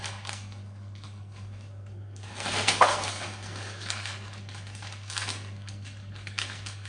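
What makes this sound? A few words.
parchment paper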